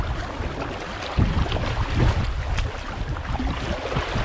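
Double-bladed paddles dipping into river water as two people paddle a tandem inflatable kayak, with wind rumbling in gusts on the microphone.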